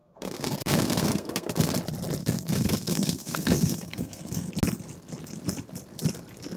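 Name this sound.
water spray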